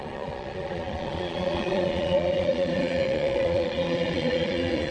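Class 390 Pendolino electric train passing at speed. A rush and rumble of wheels on rail grows louder about two seconds in as the carriages go by, with a steady whine over it.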